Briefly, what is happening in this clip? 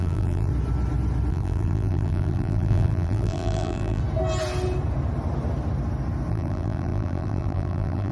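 Diesel locomotive engine sound for a WDG-4G, running steadily with a deep throb.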